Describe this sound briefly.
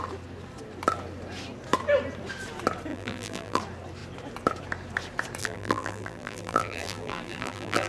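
Pickleball paddles striking a hard plastic ball.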